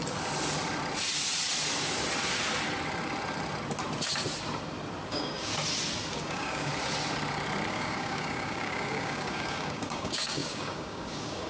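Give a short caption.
TOPEAGLE TBH-580 direct-drive eyelet buttonhole machine working through its cycles: a steady mechanical hum broken by sharp clicks and several loud hisses.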